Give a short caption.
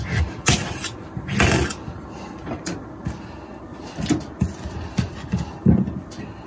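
Cookware and utensils being handled and set down.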